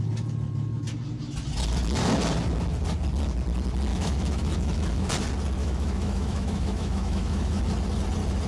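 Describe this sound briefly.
Drag-racing Ford F-150's engine running at idle, heard from inside the cab.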